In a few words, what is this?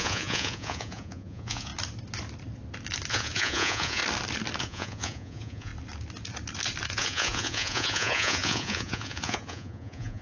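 card pack wrapper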